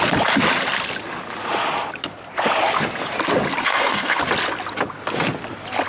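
Water splashing and sloshing as a hooked steelhead thrashes at the surface against the side of a wooden boat, in uneven surges, with one sharp click about two seconds in.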